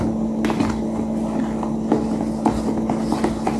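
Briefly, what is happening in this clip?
Plastic spoon stirring a foamy liquid-soap mixture in a plastic jug, with many small clicks and scrapes as it knocks and rubs against the jug, to dissolve the lumps of soap paste in hot water. A steady low hum sits underneath.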